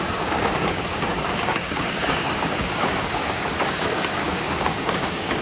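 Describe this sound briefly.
Heavy rain falling on the roof of a Jeep: a steady, even rush of rain with many small taps of drops.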